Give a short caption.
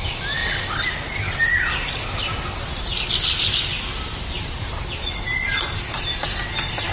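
Birds chirping in short repeated calls.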